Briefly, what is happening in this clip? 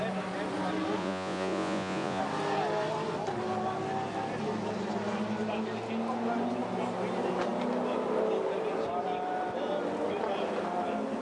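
Race car engines as cars pass one after another at speed, their engine notes rising and falling as each one goes by.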